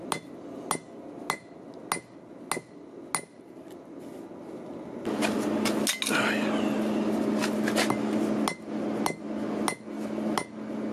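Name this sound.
hammer and anvil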